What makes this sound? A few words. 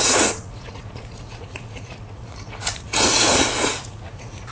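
noodle slurping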